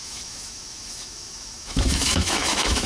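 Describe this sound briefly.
Cat scrabbling in a cardboard box, claws scratching and paws knocking on the cardboard as it bats at a wand toy.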